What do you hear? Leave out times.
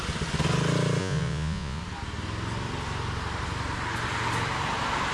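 City street ambience: cars and other motor vehicles passing.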